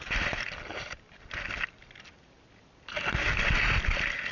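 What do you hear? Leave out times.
Wind gusting over a GoPro Hero 3+ microphone, a loud buffeting rush in three bursts.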